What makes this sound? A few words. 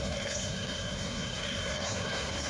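truck engine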